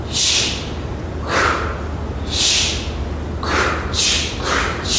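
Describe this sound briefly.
Choir voices making breathy, unpitched train-chugging sounds, alternating lower and higher hisses.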